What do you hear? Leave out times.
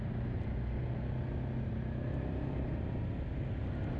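Quad bike (ATV) engine running as it is ridden, easing off and picking up again a few times.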